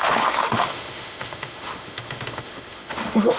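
Small plastic drill-bit case being handled and its clasp worked open, with clicks and rattles of plastic and loose bits. The rattling comes in a burst near the start and again near the end, with a few light ticks between.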